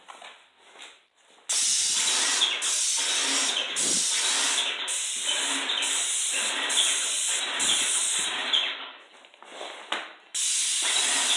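Paint spray gun hissing as it sprays paint onto wooden slats. It goes in passes of about a second each, with brief breaks between them, starting about one and a half seconds in and pausing for a longer moment about two-thirds of the way through.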